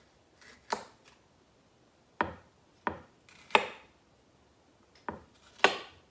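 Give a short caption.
Small kitchen knife knocking on a wooden cutting board as a green bell pepper is cut and its seeds worked out: about eight sharp, irregular knocks.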